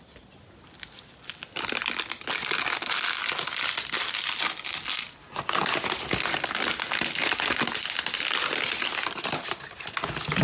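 Plastic powder bags crinkling and rustling as they are handled close by, starting about two seconds in, with a short pause about halfway. There is a single sharp click near the end.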